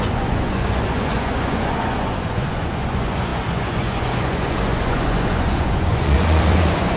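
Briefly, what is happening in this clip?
Cars driving slowly past on a street.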